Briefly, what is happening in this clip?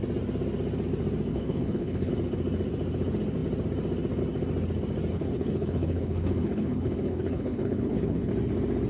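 Yamaha YZ426F four-stroke single-cylinder dirt bike engine holding a steady idle after a carburetor clean and valve adjustment.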